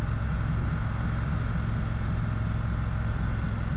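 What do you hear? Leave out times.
Motorcycle engine running steadily while riding, its pitch slowly rising and falling a few times as the speed changes.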